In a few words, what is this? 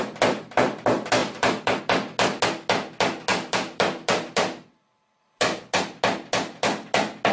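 hammer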